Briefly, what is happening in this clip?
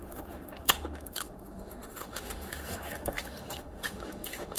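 A person chewing and biting Popeyes fried chicken close to the microphone, with irregular crisp clicks and crunches throughout.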